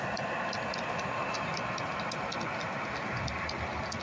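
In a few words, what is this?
model train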